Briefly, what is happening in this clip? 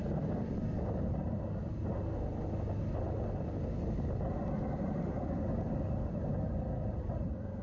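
Motorcycle engine running steadily as the bike rides a rough dirt track, heard close up from a camera mounted on the bike.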